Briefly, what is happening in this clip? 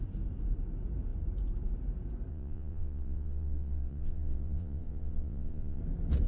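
Steady low road and engine rumble inside a moving car.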